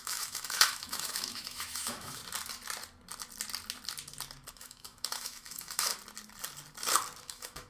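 Foil trading-card pack wrapper crinkling and tearing as it is pulled open by hand, with irregular crackles and a few louder rips. The pack is a stubborn one that is hard to open.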